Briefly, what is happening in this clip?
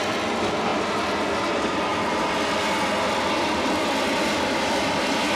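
Harrier jump jet hovering, its Rolls-Royce Pegasus vectored-thrust turbofan giving a loud, steady jet roar with a whine that wavers slightly in pitch.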